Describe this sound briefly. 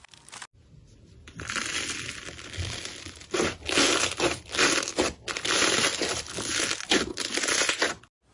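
Slime handled and pressed by hand.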